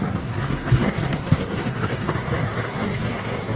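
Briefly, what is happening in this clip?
Motorised Lego train rolling past on plastic Lego track.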